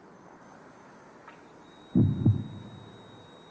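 Two low thumps about a third of a second apart, about halfway in, in a heartbeat-like pattern. A faint high steady tone starts just before them.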